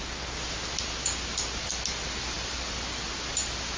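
About six faint, sharp computer mouse clicks, most bunched together about a second or two in and one more near the end, over a low background hiss.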